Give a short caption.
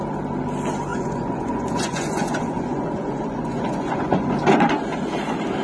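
JCB 3DX backhoe loader's diesel engine running steadily under load as the backhoe digs and swings soil over to a tractor trolley.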